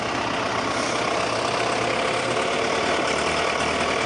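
Farm tractor diesel engines running steadily, the level swelling a little in the second half.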